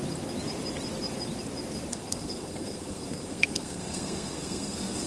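A steady run of quick, evenly spaced high insect chirps over faint outdoor background noise, with a few soft clicks.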